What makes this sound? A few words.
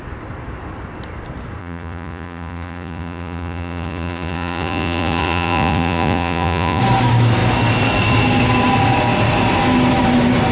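train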